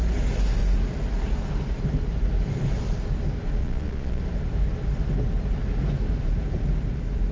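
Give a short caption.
Car driving through city streets: a steady low rumble of engine and road noise.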